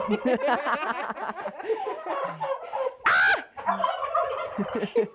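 Several domestic turkeys gobbling over one another in a dense, continuous chorus, with one loud call about three seconds in.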